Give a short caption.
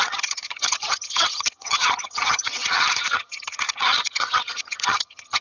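Hair flat iron's plastic housing being handled and pressed back together: irregular scraping, clicks and crackles of plastic parts rubbing and snapping into place.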